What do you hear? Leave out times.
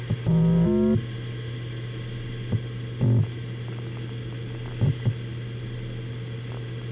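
Seagate Enterprise Capacity 2.5-inch 7200 rpm hard drive spinning with a steady low hum and a few scattered head clicks.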